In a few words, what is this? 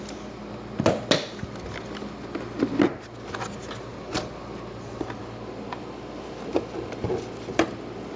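ratchet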